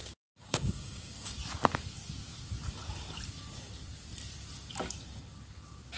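A long wooden plank prodding and stirring shallow muddy pond water, with soft sloshing and dripping and a few short, sharper strokes.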